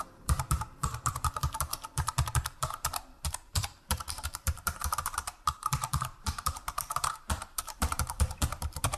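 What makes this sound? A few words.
computer keyboard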